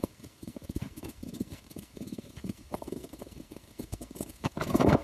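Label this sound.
rotary tool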